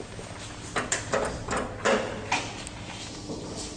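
Elevator doors opening: a cluster of clunks and rattles about a second in, loudest around two seconds in, over a steady low hum.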